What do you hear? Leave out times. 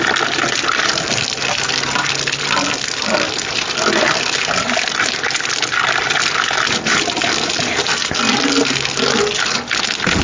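Water running steadily.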